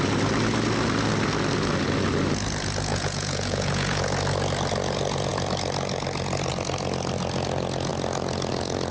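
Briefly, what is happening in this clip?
Supermarine Spitfire's V-12 piston engine running with the propeller turning, at idle to taxiing power. The engine note changes abruptly a few times where clips are joined.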